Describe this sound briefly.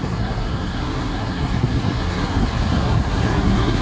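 Freightliner Class 66 diesel locomotive's two-stroke EMD engine running as it passes close by at low speed, hauling a train of tank wagons.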